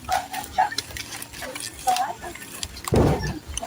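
Mostly near silence with a few faint ticks, then one short rustle or knock about three seconds in as a hand takes hold of an old bed's leg.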